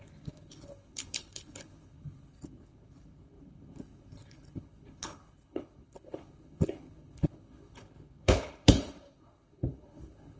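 Small clicks and crunches of nutshells being picked apart and nuts being chewed, then two sharp knocks close together about eight and a half seconds in: a metal meat-tenderizer mallet striking a walnut on the countertop to crack its shell.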